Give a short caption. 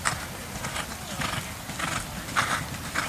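Thoroughbred mare cantering on sand arena footing.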